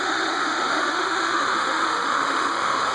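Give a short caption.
Steady mechanical drone of dyno-shop machinery, with a faint high whine falling slowly in pitch across it.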